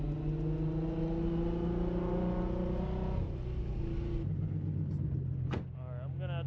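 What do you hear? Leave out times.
Nissan 350Z's V6 engine heard from inside the cabin as the car accelerates.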